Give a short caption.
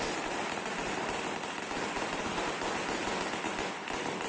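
A long string of firecrackers going off, a dense unbroken crackle of rapid small bangs with no gaps.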